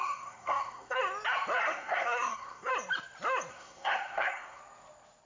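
Hunting dog barking and yelping in a rapid string of about a dozen short, high yelps that rise and fall in pitch, trailing off near the end.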